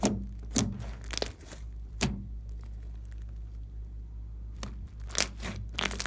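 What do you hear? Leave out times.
Hands kneading and squeezing a large lump of glossy slime, making irregular sticky pops and clicks as it is pressed and pulled.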